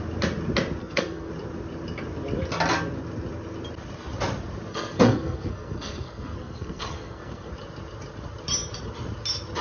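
Irregular knocks and clanks, about a dozen, the loudest about halfway through, over a steady hum, consistent with metal parts being handled and struck during an excavator boom pin repair.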